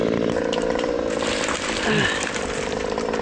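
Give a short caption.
Top-handle chainsaw engine in the tree.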